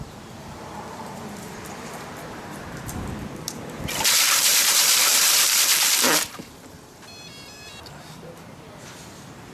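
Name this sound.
drone propellers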